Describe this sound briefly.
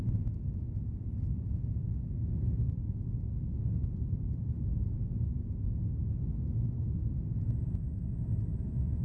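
Steady low rumble of a Boeing 737-900ER's cabin during the climb after takeoff, heard from a window seat behind the wing: the CFM56-7B turbofans running at climb power, with airflow noise over the fuselage.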